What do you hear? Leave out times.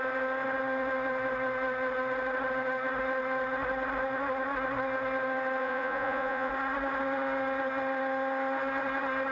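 Hot rod race boat's engine running at a steady high speed under heavy spray noise.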